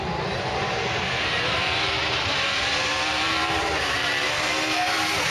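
Renault Clio S1600 rally car's high-revving 1.6-litre four-cylinder engine under hard acceleration as the car comes toward the listener, its note climbing steadily in pitch.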